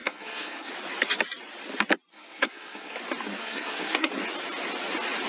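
Computer mouse clicking, several times and often in quick pairs, over a steady microphone hiss that slowly grows louder.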